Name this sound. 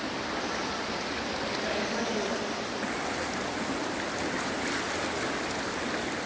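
rushing noise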